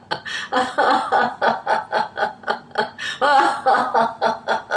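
A woman laughing heartily in quick, rhythmic bursts of about four to five a second, with a louder peak about three and a half seconds in. It is laughter-yoga laughter, done on purpose as an exercise.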